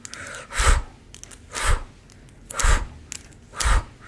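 Short puffs of breath blown straight into a close microphone, about one a second, each a brief whoosh with a low rumble.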